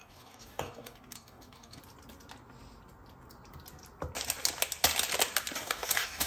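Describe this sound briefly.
Metal spoon scraping and clinking against a steel saucepan and an earthenware pot as thick soybean-paste stew is spooned in, over a low steady simmering sound.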